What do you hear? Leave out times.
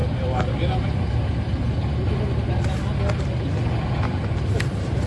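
Steady low rumble of a car engine running close by.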